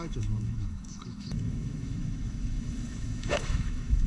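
A golf club striking the ball off the tee: one sharp, crisp crack about three and a half seconds in.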